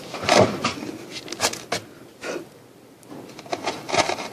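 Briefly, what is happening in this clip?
Wood chisel pushed by hand, paring and slicing into a wooden board.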